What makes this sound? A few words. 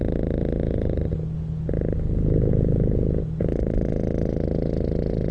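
cat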